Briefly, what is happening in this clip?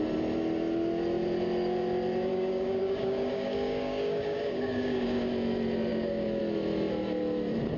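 Late model stock car's V8 engine heard from inside the cockpit at racing speed, its note climbing along each straight and dropping sharply where the driver lifts for a turn.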